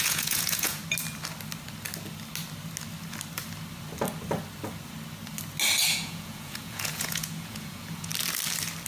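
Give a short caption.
A metal spoon scraping and clinking against a bowl of mashed-potato dough, with a plastic ziplock bag crinkling as the dough is spooned into it.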